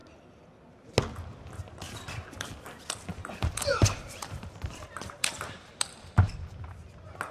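Table tennis rally: the ball clicks sharply off the rackets and the table in a quick, irregular run of hits that starts about a second in.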